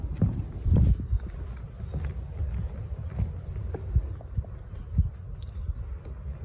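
Footsteps on wooden boardwalk planks: uneven dull thuds, one or two a second, over a low rumble.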